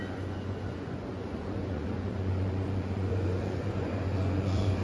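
E235 series electric train pulling away from the platform from a standstill: a low hum of motors and running gear that builds slowly as it gathers speed. The acceleration is slow.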